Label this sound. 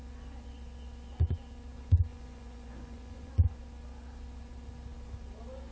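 mouse click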